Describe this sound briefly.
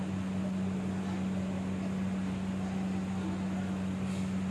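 Diesel express bus idling: a steady, unchanging low engine hum.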